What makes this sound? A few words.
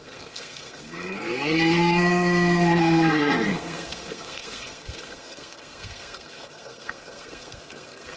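red deer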